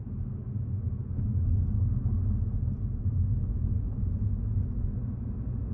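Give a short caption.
A car driving along a road: a steady low rumble of tyres and engine.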